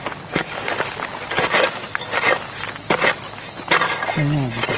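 A steady high-pitched drone of forest insects, with irregular dry crunches and scuffs in leaf litter and soil, some close and sharp, a few each second.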